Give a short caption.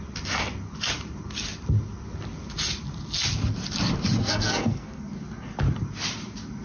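A knife scraping and cutting along beef rib bones on a wooden board, frenching the bones clean.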